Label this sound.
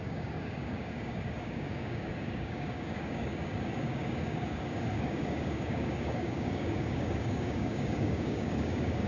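diesel train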